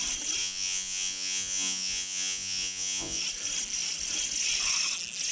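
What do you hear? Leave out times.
Steady high-pitched buzzing of insects chirping in a summer chorus.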